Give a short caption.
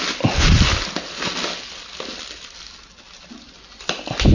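Black plastic courier mailer bag crinkling and tearing as it is ripped open and a cardboard box is pulled out of it, in irregular bursts. A few dull thumps come in between.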